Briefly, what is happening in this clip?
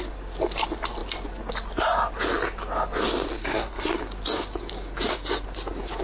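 Close-miked wet eating: biting into, slurping and chewing soft, sauce-soaked stuffed lamb stomach, with many sticky smacks and clicks. A low steady hum runs underneath.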